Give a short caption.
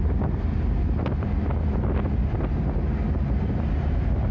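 Steady low rumble of engine and road noise heard inside a moving vehicle at highway speed, with some wind noise.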